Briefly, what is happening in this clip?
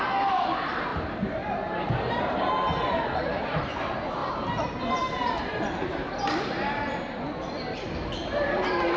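A basketball game in a gymnasium: a ball bouncing and knocking on the hardwood court at intervals, under continuous crowd chatter that echoes in the large hall.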